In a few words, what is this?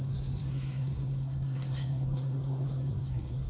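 machine hum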